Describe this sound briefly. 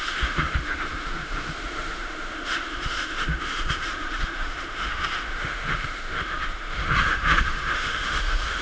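Wind buffeting a wakeboarder's action camera and water rushing under the board while he is towed at speed behind a motorboat, with the towboat's engine a faint steady hum.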